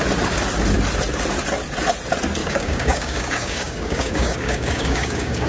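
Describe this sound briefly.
A 150 HP SSI M85 dual-shaft shredder running, a steady mechanical drone with a low hum and frequent sharp clicks and rattles.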